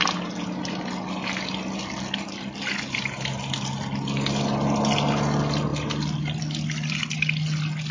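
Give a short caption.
A stream of water pouring and splashing over raw chicken pieces as hands rub and rinse the meat, with steady trickling and small splatters.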